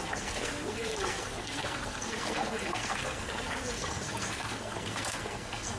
Cieszyn street Wenecja
The ambience of Wenecja str. The sound of a small river Młynówka, city Cieszyn. In the background you can hear cars and a talking family.
October 2021.